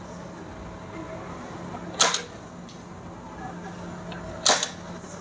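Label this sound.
contactor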